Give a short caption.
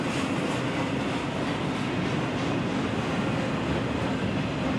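Norfolk Southern double-stack intermodal train's container well cars rolling past at close range: steel wheels running on the rails in a steady, loud, unbroken noise.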